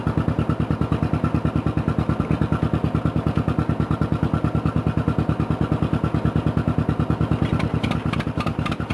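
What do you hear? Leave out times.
John Deere two-cylinder tractor engine running steadily with an even, rapid firing beat.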